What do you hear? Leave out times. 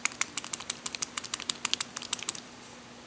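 A capped conductive ink pen being shaken to remix ink that is beading up.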